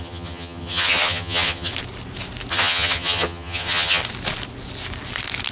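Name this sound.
slime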